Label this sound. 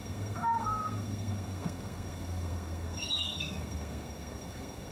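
bird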